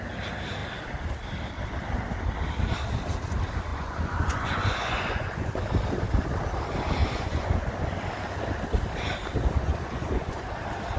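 Wind buffeting the microphone: a steady rush with a gusting low rumble.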